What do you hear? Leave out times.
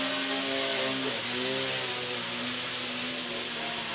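Small quadcopter's electric motors and propellers running steadily in flight, with a thin high whine held on top.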